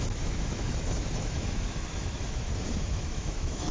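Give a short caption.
Steady wind rush and road noise from a camera mounted low on a vehicle at speed.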